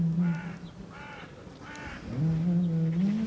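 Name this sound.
bird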